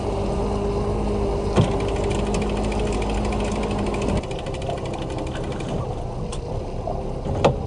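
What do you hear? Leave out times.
Boat motor running steadily at trolling speed with water noise around the hull.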